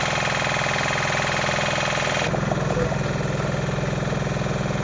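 A small engine running steadily, with an even hiss over it that cuts off about two and a half seconds in.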